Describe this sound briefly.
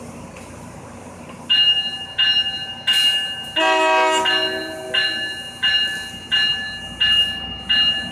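Tri-Rail BL36PH diesel locomotive arriving at a station platform.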